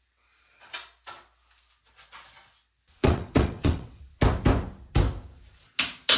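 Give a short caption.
A few faint clicks.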